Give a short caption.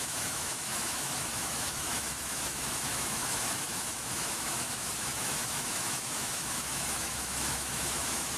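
Heavy rain falling steadily: a dense, even hiss of a downpour.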